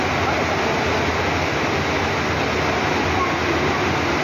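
Steady loud rush of water from a sheet-wave surf simulator, a thin sheet of water pumped at speed up the padded ramp and spraying at its top, with faint voices underneath.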